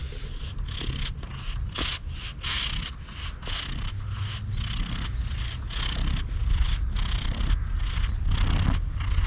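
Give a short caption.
Domestic cat purring steadily while being stroked, close up, with irregular rubbing and brushing noises as the hand and the cat's head move against each other.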